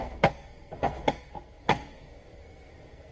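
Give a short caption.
Cast-iron milling machine parts knocking and clinking on a steel welding table as they are handled.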